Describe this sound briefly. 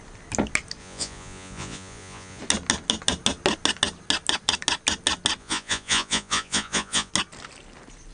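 Cooking utensil sounds while making egg street toast: scattered clicks and knocks.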